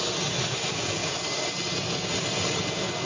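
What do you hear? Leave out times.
Brazilian Air Force Boeing 707's four turbofan engines running steadily on the ground: an even, loud jet rush with a thin high whine over it.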